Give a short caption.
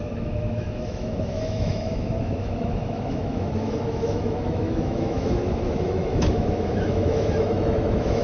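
Korail Line 3 3000-series Mitsubishi GTO-VVVF electric multiple unit heard from inside the car as it gathers speed.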